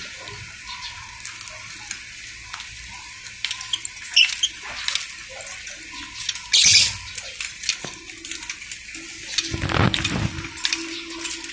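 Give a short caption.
Pet lovebirds and cockatiels moving about a wire cage and picking at seed: scattered light clicks and scratches, with a few louder sharp noises.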